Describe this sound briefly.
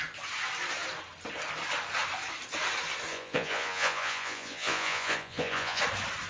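Wet inner wall of a ribbed plastic water storage tank being scrubbed by hand.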